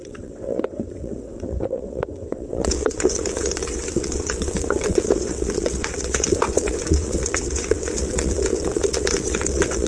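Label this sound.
underwater ambience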